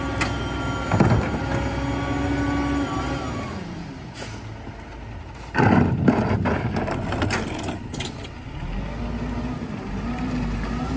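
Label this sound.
garbage truck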